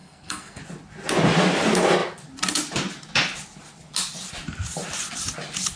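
Light metallic clicks and ticks of steel oil-ring rails and spacer being worked by hand into the grooves of a big-block piston, with a brief rustling noise about a second in. The sharpest clicks come about two and a half and four seconds in.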